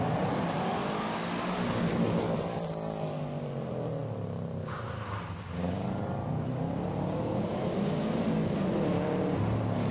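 Rally car engines driven hard on a wet street stage. One car revs and shifts as it slides past, and its note falls away. About five and a half seconds in, the next car's engine rises as it approaches, over a hiss of spray from the wet road.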